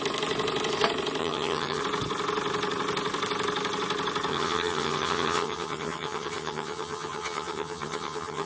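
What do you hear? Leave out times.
Small live-steam horizontal mill engine running fast: a rapid, even clatter of exhaust beats and moving parts over a steady hum.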